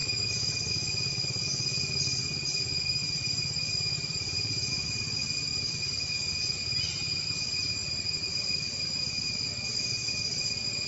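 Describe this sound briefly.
Steady insect chorus in the forest: a constant high-pitched drone that pulses slightly in its upper part, over a low steady rumble.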